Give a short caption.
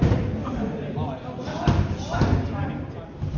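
Gloved punches and kicks smacking into leather Thai pads held by a trainer, about six sharp strikes in irregular combinations, with the hall echoing behind them.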